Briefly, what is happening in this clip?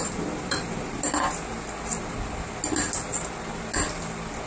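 Metal fork clinking and tapping against a plate at irregular intervals while a large heap of cooked instant noodles is tossed to mix in the seasoning.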